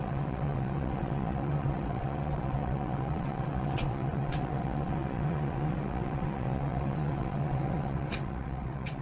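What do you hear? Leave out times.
Steady cabin noise of an airliner in cruise flight: an even rushing sound over a low hum.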